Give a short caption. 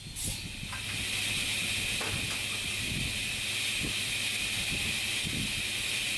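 Table saw running steadily while small wooden blocks are crosscut on a sled.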